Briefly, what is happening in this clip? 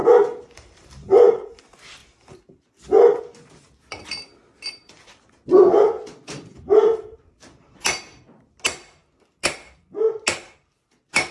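Sledgehammer blows on the backs of steel axes driven into a green English willow round, splitting it along its natural cracks. A few heavier, duller blows come first.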